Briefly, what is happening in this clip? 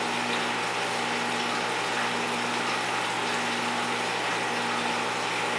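Aquarium wet/dry sump filter and its return pump running.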